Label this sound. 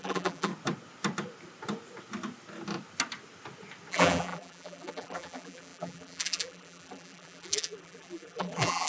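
ratchet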